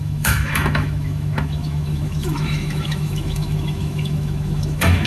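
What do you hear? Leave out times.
Reef aquarium sump running: water trickling and dripping over a steady low hum from the pumps.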